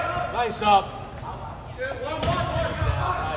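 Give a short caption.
Volleyball rally in a reverberant school gym.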